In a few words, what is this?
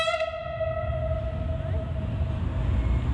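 train horn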